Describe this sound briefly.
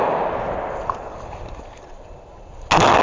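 Rapid semi-automatic gunfire in two strings.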